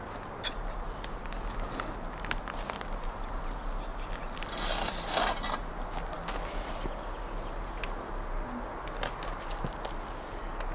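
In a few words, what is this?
insect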